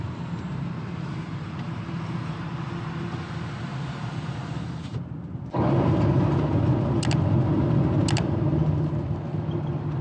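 Steady engine and road noise of a camper van heard from inside the cab while driving. It drops out briefly about halfway, then comes back louder inside a road tunnel. Two sharp clicks sound about a second apart.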